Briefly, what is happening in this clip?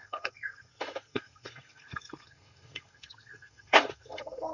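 A chicken clucking, mixed with a few sharp knocks and rustles of bags being handled.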